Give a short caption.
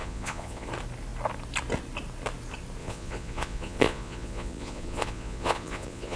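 Close-miked ASMR eating: a person biting and chewing crunchy food, crispy baked pork belly skin and raw cucumber.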